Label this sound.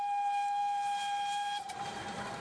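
steam whistle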